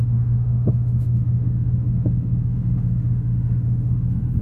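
Pickup truck driving slowly, its engine and road noise making a steady low drone.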